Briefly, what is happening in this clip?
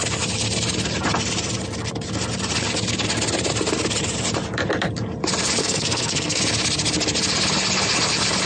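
Small bristle brush scrubbing shampoo lather into wet suede: a steady scrubbing hiss of bristles over the nap, broken by a few short pauses.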